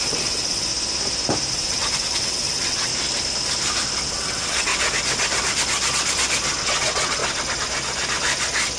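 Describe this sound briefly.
Steady high-pitched drone of insects.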